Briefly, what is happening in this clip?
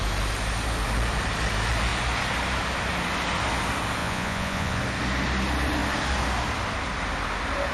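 Steady road traffic noise, cars passing on a busy street, as a V3A-2S-93 articulated tram approaches along its track. A strong low rumble runs underneath throughout.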